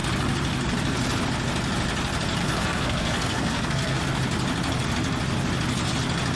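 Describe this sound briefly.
Concrete mixer's engine running steadily with a low hum while the drum turns.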